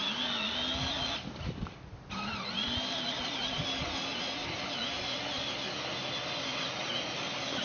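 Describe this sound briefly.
Electric drive motors and gearbox of a battery-powered ride-on Barbie Jeep toy car running as it drives, a steady high whine that wavers in pitch, broken by several short gaps.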